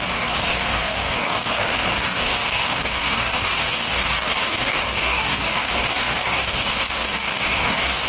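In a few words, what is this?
cooking curry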